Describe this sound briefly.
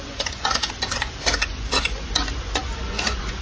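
Wooden spatula scraping and knocking against a frying pan and a steel tumbler as tomato purée is stirred into fried onions.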